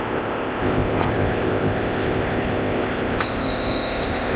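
Steady rush of a fast river running over rapids.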